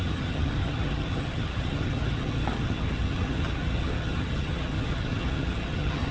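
Chopped onions and ginger-garlic paste frying in oil in a nonstick pan: a steady hiss over a continuous low hum, with a couple of faint ticks about two and a half seconds in.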